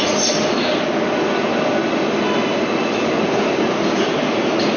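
Inside an R188 subway car in motion: the steady running noise of the train, wheels on rail and car body rumbling evenly.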